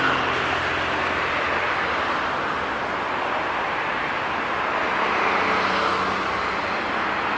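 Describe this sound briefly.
Tobu 50000-series (50090-type) electric commuter train approaching and running past without stopping.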